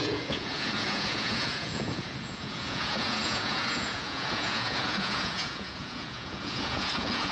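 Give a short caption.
A train running directly over a phone lying at the track.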